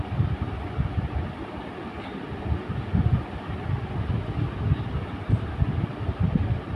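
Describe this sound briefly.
Steady whoosh of a room fan running, its airflow buffeting the phone microphone in irregular low rumbles.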